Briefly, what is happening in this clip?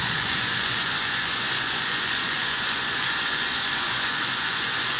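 Diamond blade of a CNC bridge saw cutting a stone slab under water cooling: a steady, loud rushing noise.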